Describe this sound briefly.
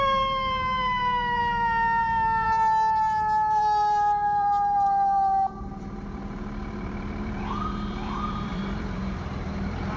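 Fire truck siren wailing.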